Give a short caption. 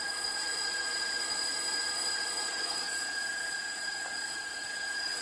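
Electric kitchen mixer running at a steady high whine while beating a cream cheese filling.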